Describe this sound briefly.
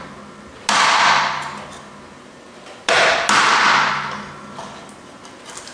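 A bench chisel driven by a brass-headed mallet, chopping out a groove across a hardwood board.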